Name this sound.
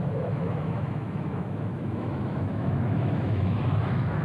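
jet engine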